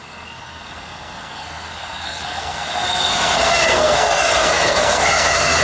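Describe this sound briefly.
Long Island Rail Road diesel push-pull train of bi-level passenger coaches approaching and passing at speed.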